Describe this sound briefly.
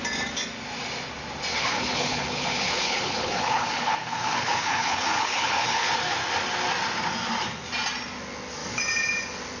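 Metal-tube bending and forming machines working in an exhaust-pipe factory.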